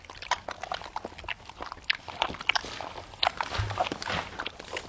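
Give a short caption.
Rottweiler–Australian Shepherd mix puppies licking and chewing.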